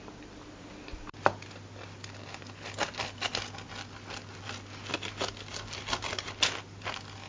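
Rotary pizza cutter rolling through a baked pizza, its crust crackling in a run of small irregular clicks and crunches. The sound starts about a second in and cuts off abruptly near the end.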